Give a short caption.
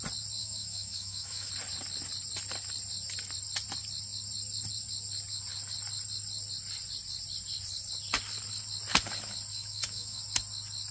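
Insects trilling in a steady high-pitched chorus over a low steady hum, with scattered sharp clicks and knocks throughout.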